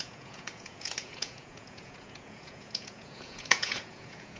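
A cooked, oil-softened banana-leaf parcel being pulled open by hand, the leaf crinkling and crackling in scattered short bursts, loudest about three-quarters of the way through.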